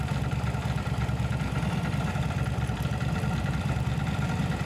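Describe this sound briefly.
Yamaha V-Star 1100 Classic's air-cooled V-twin engine idling steadily while its carburettors are being adjusted.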